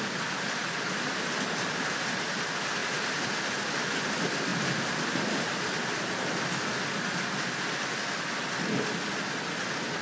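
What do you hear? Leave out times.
Steady rain falling in a thunderstorm, an even hiss, with low rumbles of thunder coming and going several times.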